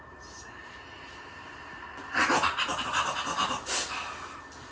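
Knife slicing through the packing tape on a cardboard graphics-card box: a scratchy cut of about two seconds, starting a little over two seconds in.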